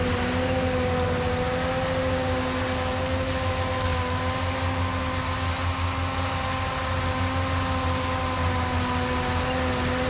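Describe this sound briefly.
ASV RT-120 compact track loader with a forestry mulcher head running at full throttle: a loud, steady engine and drum whine over a low rumble as it mulches brush and ground.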